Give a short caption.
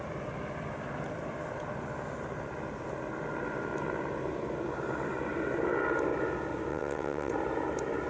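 Light helicopter flying past.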